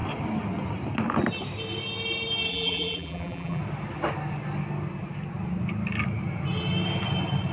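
Steady road-traffic rumble from passing vehicles, with a sharp click about a second in and a couple of fainter clicks later. A high tone with overtones comes and goes twice.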